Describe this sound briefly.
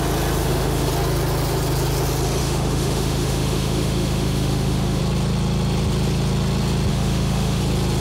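Kohler engine of a Cub Cadet 106 garden tractor running steadily.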